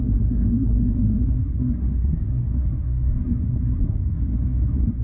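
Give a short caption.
A fishing boat's engine running steadily, heard from on board: a low, even rumble with a steady hum.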